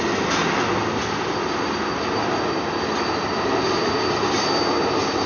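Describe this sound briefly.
Tank cars of a freight train rolling past: a steady rumble of steel wheels on the rails, with a few sharp clicks and a faint thin high whine. These are the last cars of the train going by.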